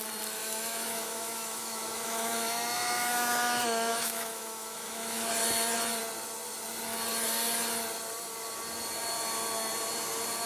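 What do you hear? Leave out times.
Upright vacuum cleaner running on carpet, its motor hum drifting up and down in pitch as it is pushed and pulled.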